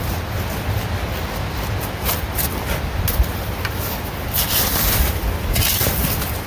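Work boots tamping and scuffing loose soil, faint scattered crunches. About five and a half seconds in, a shovel scrapes through the dirt and tosses it, the loudest sound.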